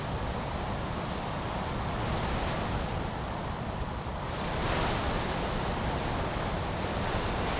Wavre, Belgique - Wind !!
A terrible terrible wind, blowing into the arbours.
Wavre, Belgium, 12 January 2015, 08:30